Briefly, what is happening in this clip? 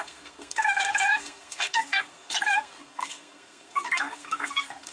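A person's high-pitched whimpering squeals, given in a string of short wavering cries with brief pauses between them: an overwhelmed, emotional reaction.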